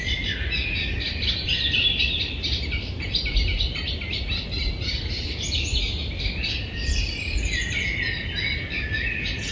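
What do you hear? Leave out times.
Several songbirds singing at once, a continuous mix of chirps and warbled phrases, faint, over a low rumble.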